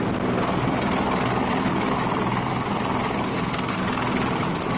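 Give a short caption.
Sikorsky CH-53E Super Stallion, a three-engine heavy-lift helicopter, hovering and landing with its rotors and turbines running loud and steady. The noise is at its loudest as it comes down.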